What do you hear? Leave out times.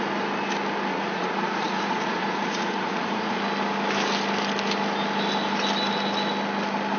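A steady mechanical hum with a constant low tone and an even background noise.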